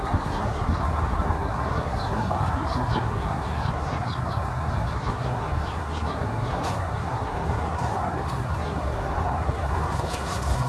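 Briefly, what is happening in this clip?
Chickens clucking softly over a steady low background rumble.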